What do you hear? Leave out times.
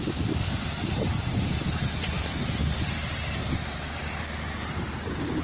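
Uneven low rumble of wind buffeting the microphone outdoors.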